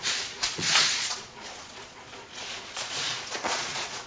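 Airsoft MP7 magazines being handled and slid into a Mayflower nylon magazine pouch: several short bouts of scraping and fabric rustling, with a small sharp knock under a second in.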